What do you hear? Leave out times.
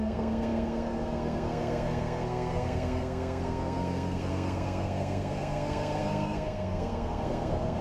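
BMW E30 race car's engine heard from inside the cabin at racing speed, its revs climbing and dropping again and again through the lap, over steady road and tyre noise.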